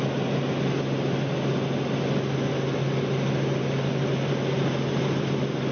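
Helicopter in flight heard from inside its cabin: a steady, loud drone of engine and rotor with a constant low hum.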